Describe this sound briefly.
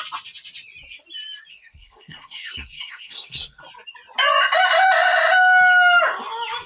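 A barn flock of chickens clucking and calling.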